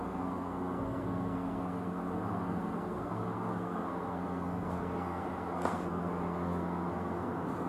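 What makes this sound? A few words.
light aircraft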